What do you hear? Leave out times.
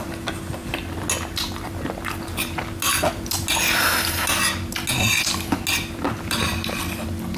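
Close-miked eating: chewing, with scattered clinks and scrapes of a metal spoon against a plate, over a steady low hum.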